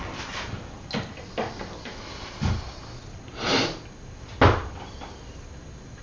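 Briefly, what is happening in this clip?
A paintbrush being handled at the water jars.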